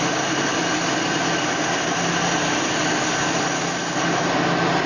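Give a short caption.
Steady whir of the laser welding cell's machinery running, with a constant high whine and a low hum.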